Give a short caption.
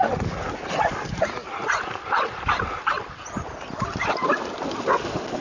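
Dogs giving short, excited barks and yips, a dozen or so scattered irregularly, over faint splashing of dogs swimming.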